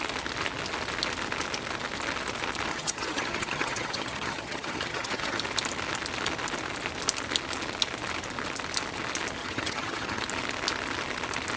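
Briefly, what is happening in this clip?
Soft, steady rain.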